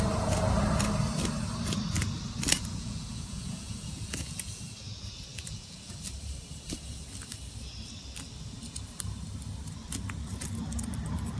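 Chinese bush-cricket (katydid) chewing through a cicada's hard shell: irregular crisp clicks and crackles, the sharpest snap about two and a half seconds in, over a low steady rumble.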